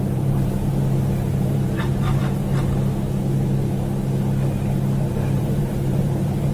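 A steady low hum, with a few faint light clicks about two to two and a half seconds in as sugar-dusted cookies are moved onto a ceramic serving plate.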